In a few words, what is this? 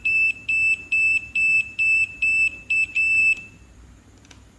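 buzzer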